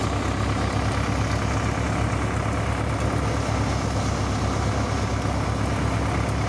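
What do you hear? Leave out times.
Tractor diesel engine running steadily under load, driving a paddy thresher through its power take-off, with the threshing drum whirring along with it at an unchanging speed.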